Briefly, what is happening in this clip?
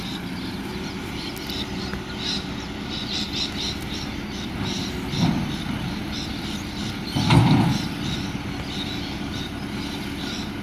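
Distant front-loader garbage truck engine running steadily as it works a bin with its hydraulic forks, with a few dull thumps and knocks.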